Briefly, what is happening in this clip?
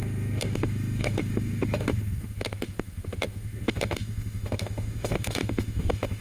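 ATV engine running at low speed while it drags a moose carcass along a dirt track, with a steady hum.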